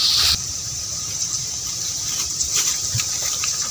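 Steady high-pitched drone of insects, such as cicadas or crickets, with scattered faint ticks of leaves and twigs and one sharp click near the end.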